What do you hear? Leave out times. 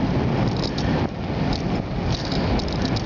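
Wind buffeting the microphone of a camera riding on a moving bicycle, with a light, irregular rattling over the road.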